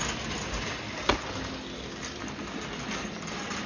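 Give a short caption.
Shopping cart rolling steadily over a concrete store floor.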